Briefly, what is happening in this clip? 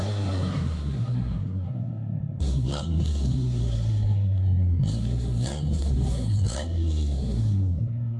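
Freshly rebuilt Honda D16Z6 1.6-litre SOHC VTEC four-cylinder revved several times through its stock exhaust. The revs climb and drop back.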